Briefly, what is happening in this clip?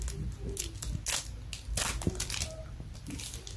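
A trading-card pack's wrapper being torn open.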